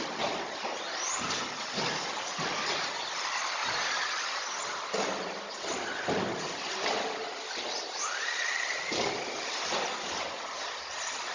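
Radio-controlled model car driving on a carpet track: its motor's whine rises and falls with the throttle, over a steady rough noise, with several sharp knocks along the way.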